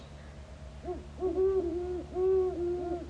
Soundscapes > Nature
Owls strong multiple 08/04/2023
Sound of owls next door
great-horn-owls, owls, birds, night